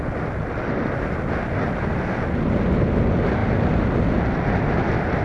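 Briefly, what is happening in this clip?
Steady rush of wind over the onboard camera's microphone as an Easy Glider Pro RC model glider flies and banks.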